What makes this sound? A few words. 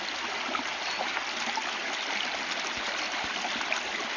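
stream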